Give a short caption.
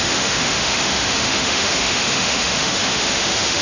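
Loud, steady rushing noise in a C-17's cargo hold in flight: wind through the open paratroop door and the jet engines, with a faint high whine. The noise shifts in character a few times.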